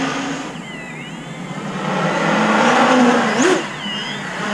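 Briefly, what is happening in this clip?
Large 800 mm X-Class racing quadcopter on a 12S battery in flight: its motors and propellers give several high whines that rise and fall with the throttle.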